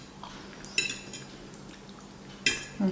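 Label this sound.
fork and plate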